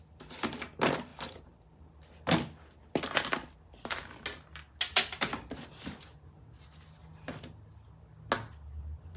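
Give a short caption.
Things being lifted out of a clear plastic storage tote and set down: irregular knocks and thunks of picture frames and other items against the plastic, with stretches of paper and plastic-bag rustling.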